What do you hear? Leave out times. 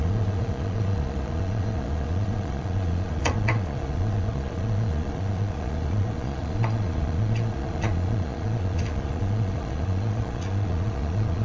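Cat 299 compact track loader running steadily, a continuous machine drone with an even low pulsing, with a few light clicks and knocks scattered through it.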